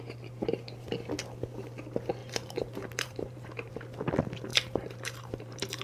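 Close-miked chewing of chocolate-glazed sponge cake: a string of soft, wet mouth clicks and smacks. A few sharper clicks near the end as a metal spoon digs into the cake.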